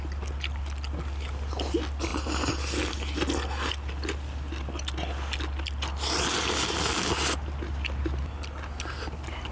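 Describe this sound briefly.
People eating seafood ramyeon: slurping instant noodles and chewing octopus and shellfish.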